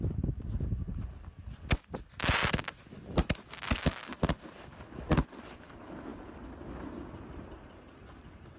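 Firework mine shells fired from a mortar rack, some ending in an aerial canister shell break. A low rumbling at the start eases off, then one sharp bang about two seconds in, a brief rushing burst, and a quick string of sharp bangs, after which a softer noise fades out.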